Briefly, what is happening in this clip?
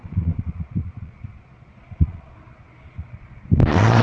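A few faint low knocks.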